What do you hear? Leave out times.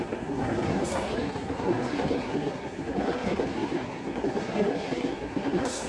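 Passenger train cars rolling past close by on a curve, the wheels rumbling on the rails with a few sharp clicks.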